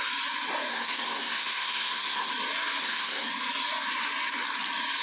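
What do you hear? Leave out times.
Handheld shower sprayer running steadily, water spraying onto wet hair and splashing into a salon shampoo basin as the hair is rinsed.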